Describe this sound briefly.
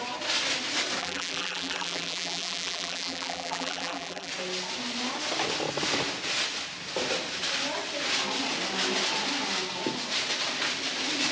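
Indistinct chatter of several people talking at once, over a steady hiss.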